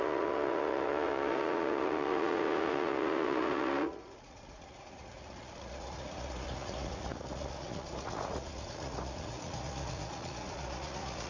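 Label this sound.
train horn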